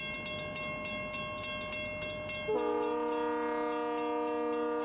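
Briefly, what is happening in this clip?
A bell ringing rapidly and steadily as a diesel freight train approaches.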